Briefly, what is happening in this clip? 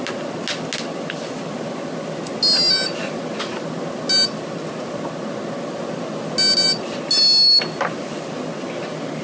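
Brushless outrunner motor beeping, driven by its ZTW 45 A ESC newly flashed with SimonK firmware: the power-up and arming tones.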